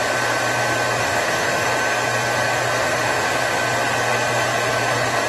Sound effects > Objects / House appliances
MACHAppl-Samsung Galaxy Smartphone, CU Revlon Hair Dryer, On, Run at Medium Speed, Off Nicholas Judy TDC
A revlon hair dryer turning on, running at medium speed and turning off.
hair-dryer, medium-speed, Phone-recording, run, turn-off